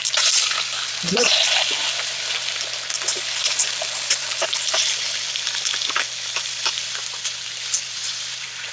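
Raw pork belly slices and eggs sizzling on a hot grill pan, a steady frying hiss with scattered pops and clicks, and a sharper burst of sizzle about a second in.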